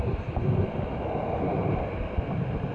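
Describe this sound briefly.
O gauge model train wagon rolling along the layout track, heard from on board: a steady rumble of wheels on rail with irregular small clicks.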